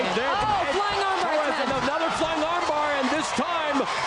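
Several voices shouting over one another, the loud calls of cornermen at the cage side, with a few thuds as the fighters hit the mat and grapple.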